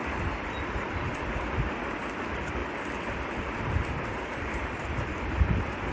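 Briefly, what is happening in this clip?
Steady background rumble and hiss picked up by the microphone, heaviest in the low end, with irregular low thumps like air buffeting the mic.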